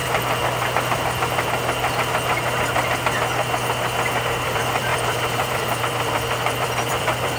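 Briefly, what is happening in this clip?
Komatsu crawler bulldozer's diesel engine running steadily under load as the blade pushes gravel, a constant low hum with a rattling clatter over it.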